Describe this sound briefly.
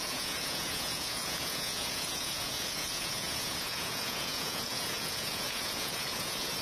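Steady rushing of floodwater torrenting over rocks.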